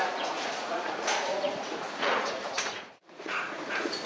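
Busy background ambience: faint voices and scattered sharp clacks. It drops out abruptly about three seconds in at an edit, then picks up again as a different background.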